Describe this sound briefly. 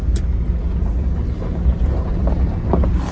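Mahindra Thar's cabin while driving slowly over dry dirt and gravel: a steady low engine and tyre rumble, with a few small clicks scattered through it.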